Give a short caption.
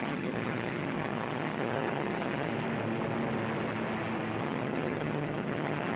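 Piston aircraft engines droning steadily on an old film soundtrack, their pitch sliding up and down.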